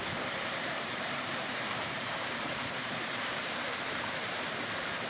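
Pumped water discharging from an outlet into a concrete channel: a steady rush of churning, turbulent water.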